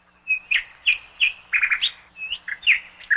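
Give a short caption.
Recorded birdsong looped as a backing track.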